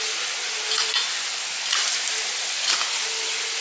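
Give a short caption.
Chopping.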